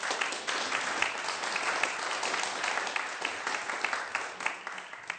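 Audience applauding at the end of a talk: many hands clapping, beginning abruptly and dying away over the last second or so.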